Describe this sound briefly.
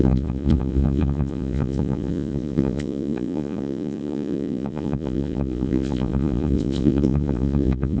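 Mountain bike being ridden over rough, rutted trail: steady wind buffeting on the microphone, with frequent small rattles and knocks from the bike over the bumps.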